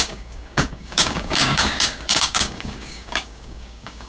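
A quick, uneven run of sharp clicks and taps, about a dozen over three seconds and thickest in the middle, with one last tap near the end.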